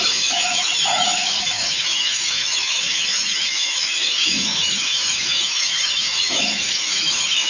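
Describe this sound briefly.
A steady hiss.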